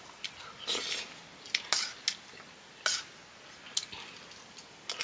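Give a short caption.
Eating sounds: scattered small clicks and brief scrapes of food being taken from a plate, with some chewing.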